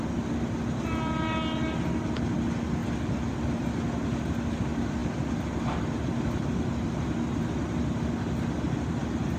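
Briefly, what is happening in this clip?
Class 37 diesel locomotive's English Electric engine idling steadily.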